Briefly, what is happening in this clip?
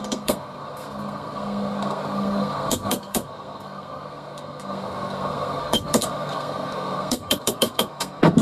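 Hand hammer striking red-hot steel on an anvil during forging.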